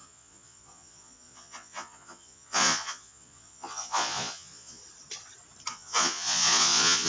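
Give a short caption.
Long-poled harvesting sickle (egrek) cutting at an oil palm's crown: palm fronds rustle and scrape in short bursts.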